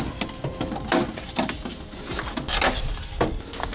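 Several short clicks and knocks of hands working in a van door's bare metal inner panel and lock parts, with the door card removed; the loudest knock comes about a third of the way in.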